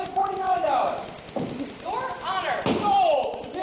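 Actors' stage speech, with two sharp knocks, the louder one near three seconds in.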